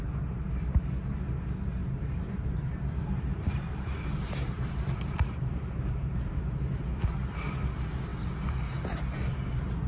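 Gulf Coast Riviera II 52-inch ceiling fan running steadily, its blades moving air with a low, even rush, with a few faint clicks.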